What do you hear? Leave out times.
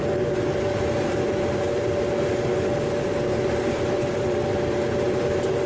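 Samsung DV40J3000EW electric dryer running with its rear panel off: drum motor and blower fan giving a steady, loud hum with a few constant tones over a whoosh of moving air, during a test run of a temporarily spliced heating element.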